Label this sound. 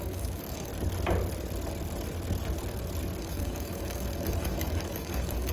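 bicycle chain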